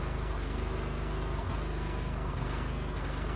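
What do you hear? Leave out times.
Riding lawn mower's 15 hp Briggs & Stratton engine running loudly just after starting, fed by a carburetor borrowed from a 12 hp engine. It runs a little unevenly.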